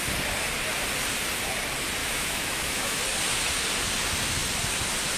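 Dudhsagar waterfall rushing steadily: a constant, unbroken noise of heavy falling water.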